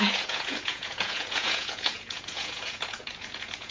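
Foil blind bag of a Funko Mystery Mini crinkling and crackling with many small clicks as it is squeezed and felt to guess the figure inside.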